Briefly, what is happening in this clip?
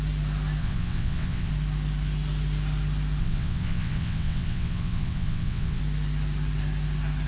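Steady low electrical hum with an even hiss from a PA sound system.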